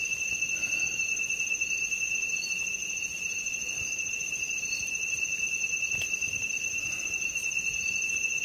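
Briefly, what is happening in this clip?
Night insects trilling steadily in a continuous high-pitched drone, with a few faint clicks and rustles in the undergrowth.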